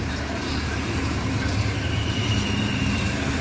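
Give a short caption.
Outdoor background: a steady low rumble with faint distant voices.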